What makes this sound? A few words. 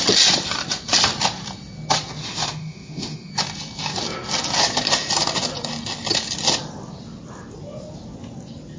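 sandpaper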